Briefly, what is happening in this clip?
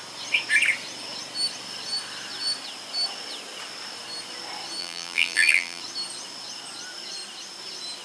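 Red-vented bulbul calls.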